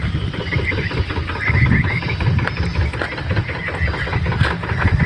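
A dog eating from a plastic plate close by: rapid, continuous wet chewing and lapping.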